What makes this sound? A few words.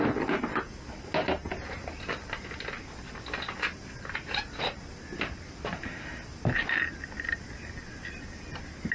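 metal parts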